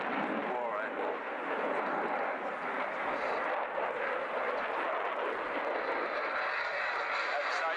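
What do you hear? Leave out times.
Dassault Rafale's twin M88 turbofan engines heard from the ground as the fighter flies display manoeuvres overhead: a loud, continuous jet noise whose pitch sweeps up and down as the aircraft moves.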